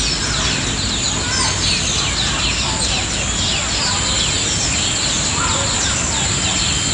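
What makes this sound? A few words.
flamingo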